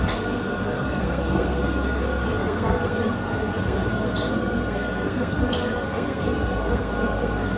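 Restaurant room noise: a steady hiss and low rumble under a constant thin high whine, with a few light clicks.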